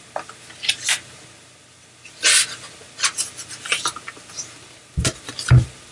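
Cardboard flashcards being handled and sorted by hand: scattered light clicks and short rustles of card against card, with two soft thumps about two-thirds of the way in as cards are set down and picked up.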